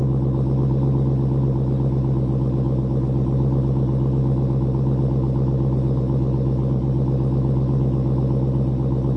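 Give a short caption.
2016 Dodge Challenger SRT Hellcat's supercharged 6.2-litre Hemi V8 idling steadily through its stock exhaust, on a cold start after the car has sat for a few days.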